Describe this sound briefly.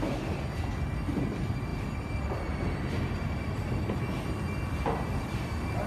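Steady low rumble of factory-floor background noise with a few faint steady tones and scattered distant voices.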